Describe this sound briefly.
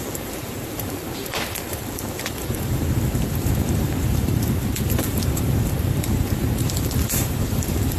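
Wood campfire crackling, with irregular sharp pops from the burning logs, a few of them much louder than the rest.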